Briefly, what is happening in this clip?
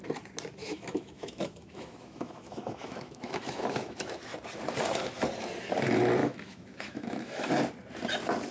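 A large cardboard box being opened by hand: the flap pulled up and taped seams torn, with a string of cardboard scrapes, rustles and knocks.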